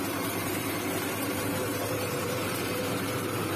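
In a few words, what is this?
grinder mixer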